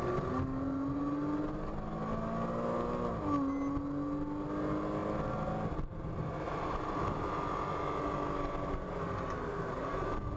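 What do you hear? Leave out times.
Porsche Cayman 987.2's 2.9-litre flat-six heard from inside the cabin, revving up again and again under hard acceleration and dropping back with each braking and downshift on a twisty road.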